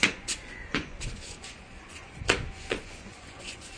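Sharp knocks on a hard concrete floor: three in quick succession at the start, one about a second in, then two more a half second apart near the middle.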